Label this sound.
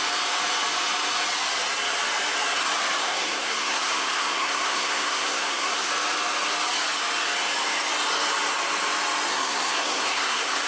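hair dryer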